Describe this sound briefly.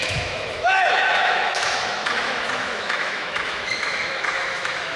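Badminton doubles rally in a sports hall.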